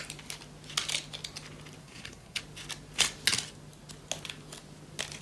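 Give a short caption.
Coffee-filter paper petals rustling and crinkling in the hands as they are bound onto a wire stem with floral stem tape, in short irregular bursts.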